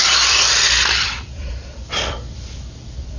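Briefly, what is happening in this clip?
Corded electric drill boring a pilot hole into a wooden block. After a few light handling clicks.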